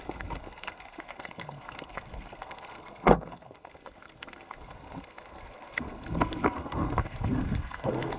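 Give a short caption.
Muffled underwater sound picked up through a camera's waterproof housing while swimming.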